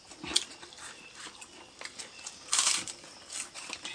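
Close-up eating sounds of people eating rice with their hands: soft chewing and mouth clicks, with one louder short burst of noise about three seconds in.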